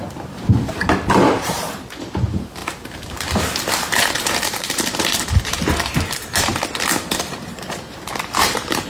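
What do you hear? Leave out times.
Foil wrapper of a trading card pack crinkling and tearing as it is pulled from a cardboard box and ripped open, with scattered handling clicks of cards and cardboard.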